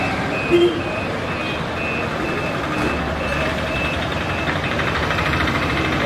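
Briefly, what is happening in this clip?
Busy town street traffic and crowd noise.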